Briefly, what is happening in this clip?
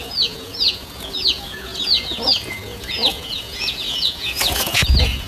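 Great tit nestlings begging.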